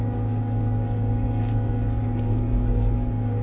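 Bobcat T66 compact track loader's diesel engine running steadily under load, heard from inside the closed cab: a constant low drone with a steady whine above it.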